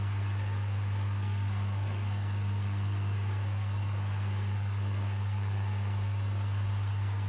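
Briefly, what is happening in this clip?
Steady, unchanging low hum from the aquarium's running pump and filtration equipment: one deep tone with a fainter overtone above it, over a faint even hiss.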